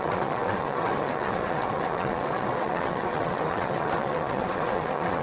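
Treadmill in use by a runner: the motor and belt run steadily under regular thuds of running footfalls on the deck.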